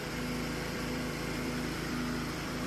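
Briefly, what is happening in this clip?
Single-cylinder 6.5 HP Matrik petrol engine running steadily at working speed, driving a forage chopper's blades with a regular pulsing hum, as green grass stalks are fed in and chopped. A few brief crackles come now and then.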